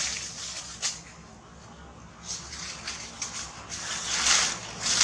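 Leaves and branches rustling and swishing as macaques climb through a tree: a string of short bursts, the loudest right at the start and about four and four and a half seconds in.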